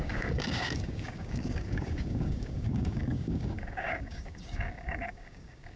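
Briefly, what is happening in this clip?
American bison moving about on sand: irregular scuffing hoof steps and pawing.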